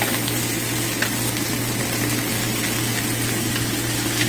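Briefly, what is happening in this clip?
Salmon steaks and apple slices sizzling steadily in a ridged grill pan, with a few light clicks of metal tongs against the pan as the apple slices are turned over.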